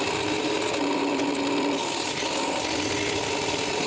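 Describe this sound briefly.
Home-built cork lathe running steadily while sandpaper is held against the spinning cork rod handle, a steady rubbing hiss over the motor's hum.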